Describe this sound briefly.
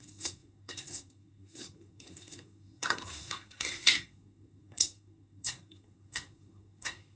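Clear pink slime being poked, pressed and spread by hand, giving irregular wet clicks and pops.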